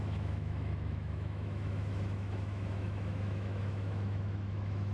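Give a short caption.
Atlas 1504 wheeled excavator's diesel engine running steadily with a constant low hum while the arm and bucket work.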